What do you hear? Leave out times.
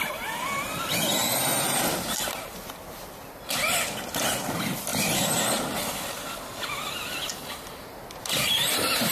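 Traxxas Summit RC truck's electric motor and drivetrain whining in about five bursts of throttle, each rising in pitch as it speeds up, on a 4S LiPo. A few sharp knocks in between as the truck hits the ground.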